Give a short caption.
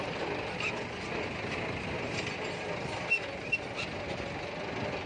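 Massey Ferguson 375 tractor's diesel engine running steadily as the tractor is driven along.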